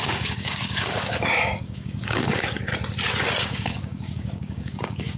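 Freshly caught fish being stowed in a bag: rustling and irregular knocks, with one sharper knock about halfway through, over a steady low hum.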